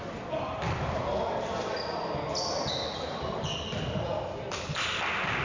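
Echoing sounds of a basketball game in a large gym: a ball bouncing on the hardwood floor and voices talking, with short high squeaks around the middle and a louder rush of noise near the end.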